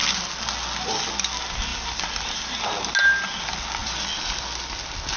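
Beaten egg sizzling in a nonstick frying pan on a gas burner while wooden chopsticks and a spatula fold a thin egg sheet, with light taps against the pan. A sharp clink with a short ring about three seconds in.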